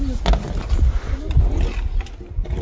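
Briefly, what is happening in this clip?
Digging in dry, stony earth with a long-handled tool: repeated scrapes and knocks.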